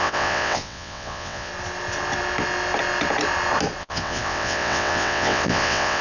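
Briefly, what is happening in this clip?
Scattered small clicks and scrapes of a Phillips screwdriver working out the four screws of a Walbro carburetor's metering-diaphragm cover, with the carburetor handled between turns, over a faint steady hum.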